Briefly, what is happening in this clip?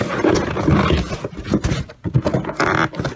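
Knife blade slitting the packing tape on a cardboard shipping box, in short irregular rasping and scraping strokes along the cardboard with sharp clicks.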